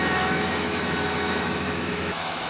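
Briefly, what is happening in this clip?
Kubota LX3310 compact tractor's three-cylinder diesel engine running steadily under load as it pulls a disc harrow through the soil.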